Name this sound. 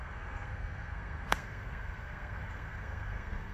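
golf club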